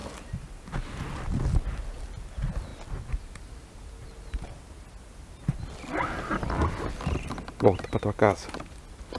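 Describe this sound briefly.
Handling of fishing gear while unhooking a bass: scattered sharp metallic clicks and rattles from the lip-grip and lure.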